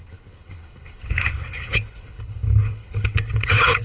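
Wind rumbling unevenly on the microphone of a deck-mounted camera aboard a sailboat under way, with a few sharp knocks and short bursts of hiss.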